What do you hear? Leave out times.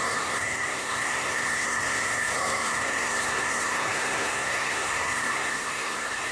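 Dog blow dryer running steadily, air rushing with a constant high whine, as it dries a wet dog's coat after a bath.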